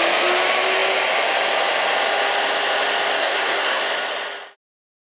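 Plunge router's motor coming up to full speed and running with a steady high whine, then cut off abruptly into silence about three-quarters of the way through.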